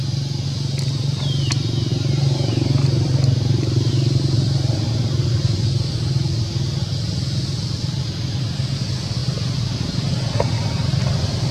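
Steady low engine rumble of a motor vehicle running. A few short, high, falling chirps sound over it about two seconds in.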